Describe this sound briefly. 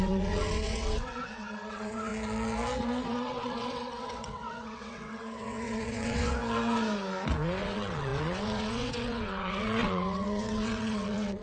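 Rally car engine revving up and down repeatedly while the tyres squeal and skid through drifts and donuts. The engine pitch climbs and drops again and again, and the loudness surges and falls as the car swings around.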